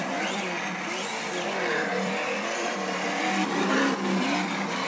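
Electric motor and gear drive of a Traxxas Slash radio-controlled truck whining, its pitch rising and falling again and again as the throttle is worked.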